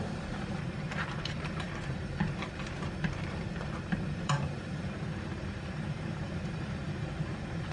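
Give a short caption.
Clam kalguksu noodles and zucchini boiling hard in a pan: a steady bubbling with occasional clacks of wooden chopsticks stirring.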